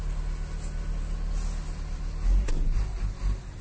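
Mercedes-Benz 1620 truck's turbocharged diesel engine running, heard from inside the cab: a steady low drone that swells louder and rougher for about a second, about two and a half seconds in.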